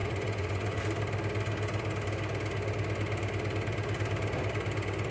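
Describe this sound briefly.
Cine film projector running: a steady motor whir with a fast, even flutter from the film-advance mechanism, unchanging throughout.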